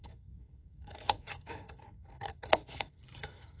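Thick-bladed scissors snipping through cardstock, cutting along both sides of a score line: a run of short, sharp snips starting about a second in, two of them louder than the rest.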